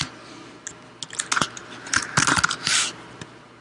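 Keystrokes on a computer keyboard: one key, then a few more, then a quick run of keys about two seconds in as a search word is typed, followed by a brief soft hiss.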